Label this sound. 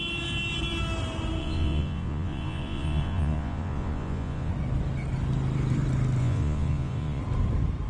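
vehicle horn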